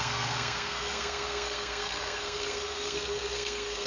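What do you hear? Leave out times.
Refrigeration vacuum pump running steadily, a constant hum with a hiss.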